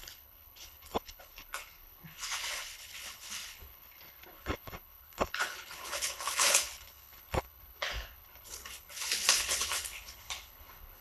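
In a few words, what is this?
bubble wrap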